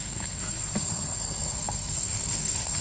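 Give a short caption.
Forest ambience: a steady high-pitched insect drone throughout.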